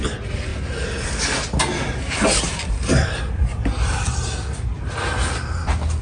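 Scattered rustling and a few light knocks from someone moving about and handling things, over a low steady hum.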